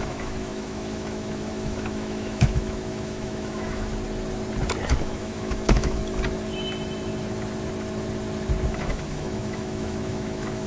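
A few scattered computer keyboard and mouse clicks, a second or more apart, over a steady low hum.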